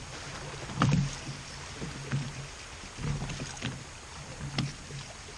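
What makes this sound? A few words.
water and wind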